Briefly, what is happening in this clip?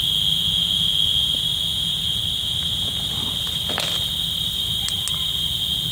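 Night insects trilling steadily in one continuous high-pitched chorus.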